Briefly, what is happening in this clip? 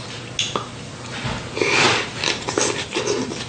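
Close-up mouth sounds of eating japchae glass noodles with kimchi. A few small clicks.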